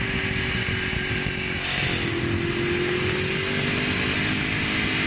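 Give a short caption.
Ducati 1098's L-twin engine heard from on board at racing speed, its pitch climbing and dropping again and again as the bike accelerates, shifts and brakes, over a steady rush of wind.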